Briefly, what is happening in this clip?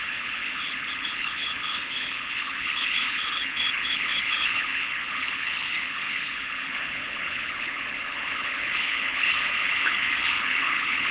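KTM 990 Adventure motorcycle riding a gravel dirt road: a steady rush of wind and road noise, with the V-twin engine running underneath.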